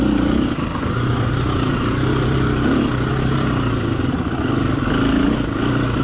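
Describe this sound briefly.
Off-road racing motorcycle engine running hard, its pitch rising and falling as the throttle is opened and closed.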